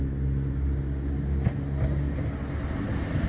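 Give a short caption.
Street traffic: a single-deck bus's diesel engine pulling away.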